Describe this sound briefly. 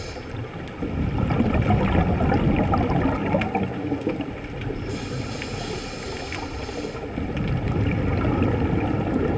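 Scuba diver breathing through a regulator underwater.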